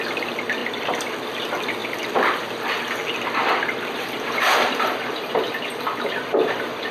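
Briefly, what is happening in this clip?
Aquarium water trickling and dripping steadily, with a handful of short, sharp knocks or splashes scattered through.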